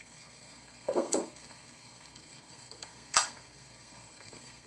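A short double knock about a second in as a board tunnel piece is handled and set down, then one sharp click about three and a half seconds in: the room's light switch being turned off.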